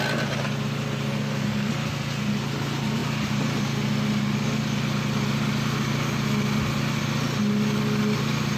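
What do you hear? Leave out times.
Boom concrete pump truck's engine and pump running steadily while concrete is pushed through the delivery hose.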